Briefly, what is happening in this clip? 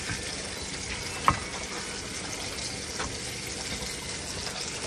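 Breaded chicken tenders deep-frying in a pan of oil.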